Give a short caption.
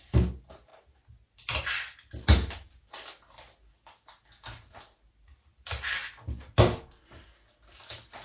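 Kraft wrapping paper rustling and crinkling in short bursts as it is folded and creased around a small gift box.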